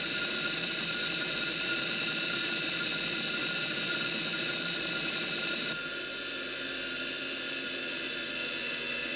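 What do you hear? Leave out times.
3.5-inch hard drive seeking continuously under a seek-time benchmark: a fast buzzing chatter from the head actuator over a steady high-pitched whine.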